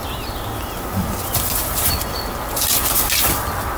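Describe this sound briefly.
Small birds chirping in the background, with several short rustling, scuffing noises.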